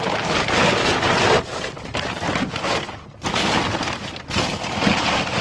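Black plastic tarp crinkling and rustling as it is pulled and handled, in four long stretches with short breaks between them.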